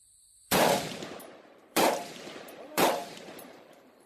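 Three shots from an AR-15-style rifle, about a second apart, the first a little under a second in, each with a ringing echo tail and a smaller sharp tick after it.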